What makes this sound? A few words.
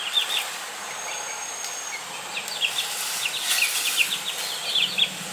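bird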